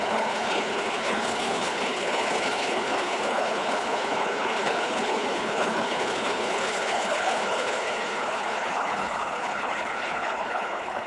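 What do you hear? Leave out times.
A Koleje Śląskie EN75 (Stadler Flirt) electric multiple unit passing and fading away.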